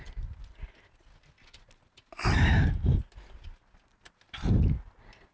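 Two loud, breathy huffs of effort about two seconds apart from a man straining to hold and seat a small part with both hands, with a few faint light metal clicks in between.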